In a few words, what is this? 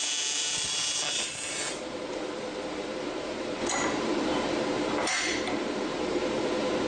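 TIG welder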